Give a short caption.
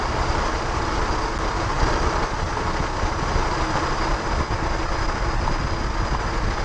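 A 1996 Chevy K1500's 6.5-litre turbo diesel pulling through a straight-piped 4-inch turbo-back exhaust.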